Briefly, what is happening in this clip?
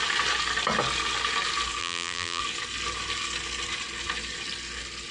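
Hot cooking fat sizzling and crackling.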